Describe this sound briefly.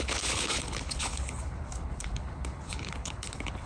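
Rustling of tarp and bivy fabric as a person shifts about on it.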